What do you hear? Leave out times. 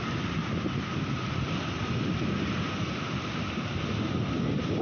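Sea waves crashing and washing in foam over a rocky shore, with strong wind buffeting the microphone. The sound is loud and steady.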